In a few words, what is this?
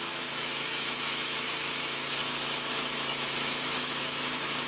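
sawmill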